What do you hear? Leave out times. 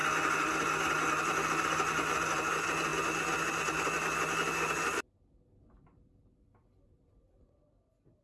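Water splashing and dripping as hands squeeze blanched mugwort leaves in a steel strainer.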